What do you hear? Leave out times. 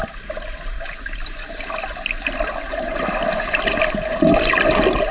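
Muffled underwater water noise, sloshing and bubbling, over a steady hum, with a few sharp knocks.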